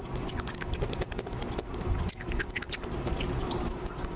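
Close-miked biting and chewing of a frozen ice cream bar: a dense run of crisp crackles and crunches over a steady low rumble.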